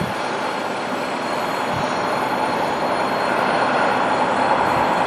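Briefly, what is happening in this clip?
MPT rail motor car running along a curved track as it moves away.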